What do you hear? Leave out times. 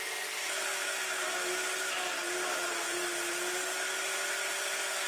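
Benchtop table saw running and cutting wood: a loud, steady whine with the hiss of the blade.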